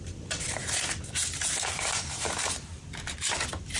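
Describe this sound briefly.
Paper banknotes being counted by hand, each note flicked or slid off the stack: a string of soft, irregular paper flicks and rustles.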